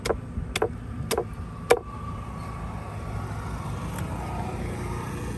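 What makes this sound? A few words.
knife chopping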